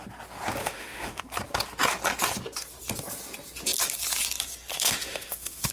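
Trading card pack wrapper being torn open and crinkled by hand: irregular crackling and tearing, sharpest about three and a half and four and a half seconds in.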